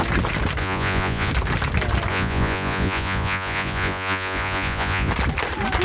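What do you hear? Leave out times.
Outdoor street noise.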